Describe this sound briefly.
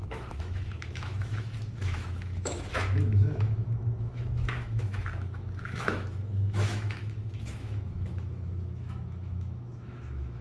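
Footsteps and scuffs on a wooden and debris-strewn floor, heard as irregular knocks and clicks over a low rumble of phone-microphone handling noise.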